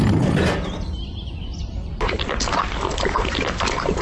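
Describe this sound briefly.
Handling noise of a small metal scoop and wet miniature concrete: scrapes, clicks and wet slaps as the mix is scooped and poured. The sound comes in short segments that change abruptly several times.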